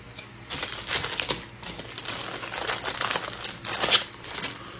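Packaging crinkling and rustling as it is handled, a dense run of irregular crackles starting about a second in.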